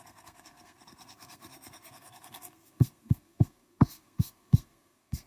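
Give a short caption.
Apple Pencil tip scratching faintly on the iPad's glass screen in quick, short hatching strokes.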